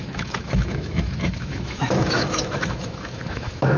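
Close-up rustling and clicking from handling, with scattered knocks and one loud knock just before the end as the camera is jostled.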